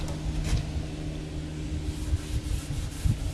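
Cloth rag rubbing paste wax onto a wooden tabletop edge, with a few small knocks, over a steady low hum.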